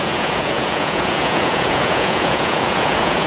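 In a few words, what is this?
noise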